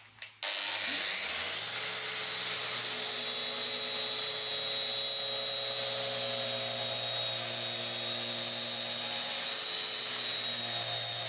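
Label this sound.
orbital sander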